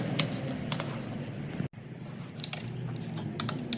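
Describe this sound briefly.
Torque wrench ratcheting in repeated runs of quick clicks as the main bearing cap bolts of a 1.9 TDI engine block are tightened to 65 Nm, with an occasional louder single click.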